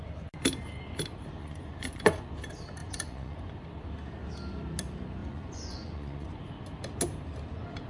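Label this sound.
hacksaw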